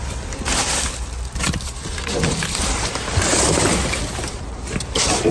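Plastic wrapping and cardboard boxes rustling and crinkling as they are handled and shifted, with scattered light knocks.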